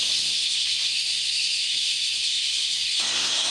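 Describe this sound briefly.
Water spraying onto an aluminium entrance door as it is rinsed, a steady hiss.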